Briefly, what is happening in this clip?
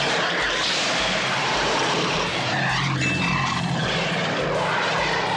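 Horror-film soundtrack of an attack scene.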